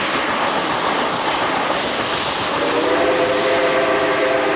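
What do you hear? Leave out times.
Steam-hauled train running steadily, heard from an open coach window as a constant noise of wheels and wind.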